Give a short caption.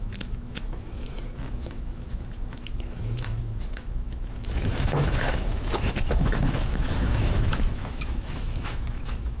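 Grooming scissors snipping the hair on a dog's foot: many short, sharp snips, some in quick runs.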